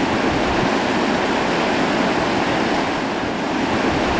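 River rapids: white water rushing over rocks in a steady, even rush.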